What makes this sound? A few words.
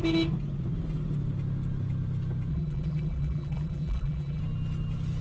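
car engine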